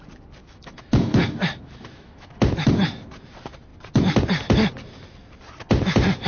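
Boxing gloves striking focus mitts in quick combinations: four bursts of two to four sharp thuds each, spaced about a second and a half apart.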